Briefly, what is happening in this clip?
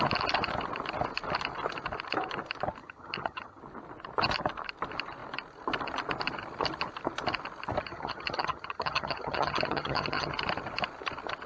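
Mountain bike riding down a rough trail: steady tyre noise with frequent rattles and clicks from the bike as it goes over bumps.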